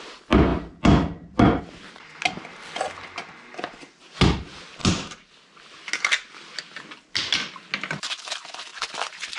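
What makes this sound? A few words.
gloves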